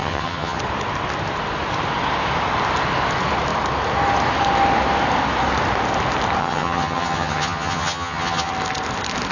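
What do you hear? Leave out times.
A paint-splattered canvas burning: the flames crackle.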